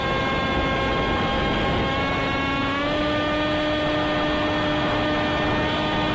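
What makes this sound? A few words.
RC airplane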